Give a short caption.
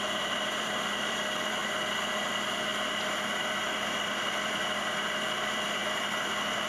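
Traub TNS-26-DGY CNC turning center running: a steady mechanical hum with several high, steady whining tones.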